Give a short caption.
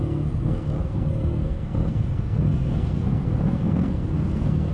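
Motor traffic on a busy city street: a continuous rumble of engines and tyres.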